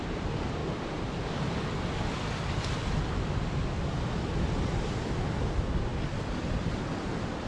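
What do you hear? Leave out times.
Ocean surf washing over black volcanic rocks, swelling and easing now and then, with wind buffeting the microphone in a steady low rumble.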